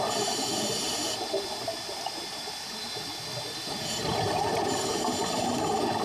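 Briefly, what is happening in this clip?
Scuba diver's regulator underwater.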